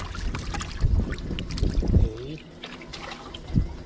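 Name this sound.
fish splashing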